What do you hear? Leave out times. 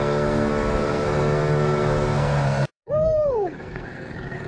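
A boat's engine running steadily.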